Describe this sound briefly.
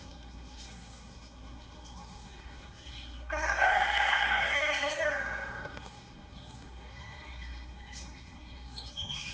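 A rooster crowing.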